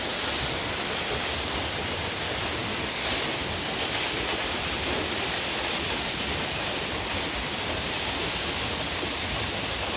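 Steady rush of water from the waterfall and river in the gorge below the suspension footbridge, with a low rumble of wind on the microphone.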